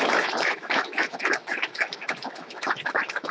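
Audience applauding: many hands clapping at once, thinning out into more scattered claps after a couple of seconds.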